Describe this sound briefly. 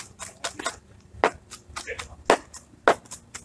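A knife mincing garlic on a plastic cutting board: quick, irregular knocks of the blade on the board, with a few sharper, louder strikes.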